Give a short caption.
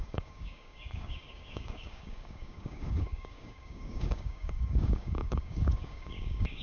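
Irregular footsteps and thumps of the camera being carried while walking, with a few sharp clicks.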